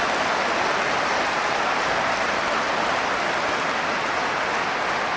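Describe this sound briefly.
Crowd noise from the stands at a football match: an even wash of many spectators, with no distinct chant or cheer, easing slightly as it goes.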